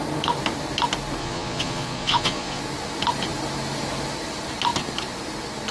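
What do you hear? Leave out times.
Control-panel buttons on an Epson WF-2750 printer being pressed to step through its menus: over a dozen short plastic clicks at an uneven pace, some in quick pairs.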